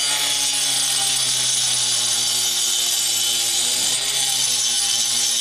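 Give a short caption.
Cordless Makita 18V angle grinder with a masonry blade cutting through a firebrick. It makes two long cuts, its pitch wavering as the blade bites, and each cut ends as the grinder winds down.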